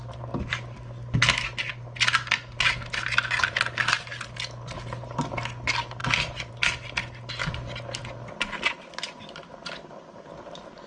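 Metal tongs stirring crab pieces and chunks of vegetables in a stainless steel pot of coconut milk: rapid, irregular clicks and clatter of tongs and crab shells against the pot, thinning out near the end. A low steady hum runs underneath and stops about eight and a half seconds in.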